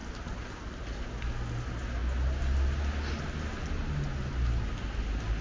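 Steady rain falling on the street, an even hiss with scattered drop ticks. A low rumble joins underneath about one and a half seconds in and grows louder.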